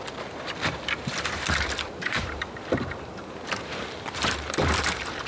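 Scattered light knocks and rustles of wooden poles being handled and set against a lean-to frame, with footsteps in dry leaf litter. The loudest knock comes about four and a half seconds in.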